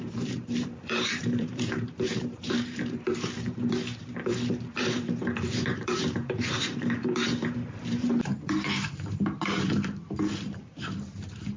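Wooden spatula stirring and tossing chunks of broccoli, carrot and potato in a nonstick pan, with irregular scraping and knocking strokes against the pan, a few a second, over a faint steady hum.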